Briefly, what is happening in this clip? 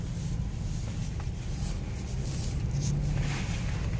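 BMW X6 engine running at low revs, heard from inside the cabin as the car drives slowly over a dirt track, over a low rumble.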